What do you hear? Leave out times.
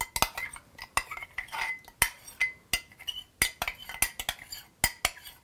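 A speckled blue enamelware spoon scraping and clinking against a glass measuring cup while sticky maple syrup is scraped out.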